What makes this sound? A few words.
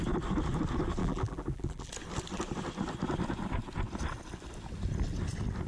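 fishing reel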